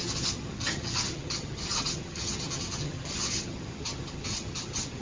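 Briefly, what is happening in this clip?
Handwriting: a long run of short, irregular scratchy writing strokes, faint, over a low steady room hum.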